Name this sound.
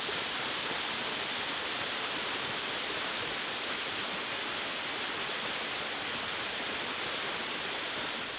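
waterfall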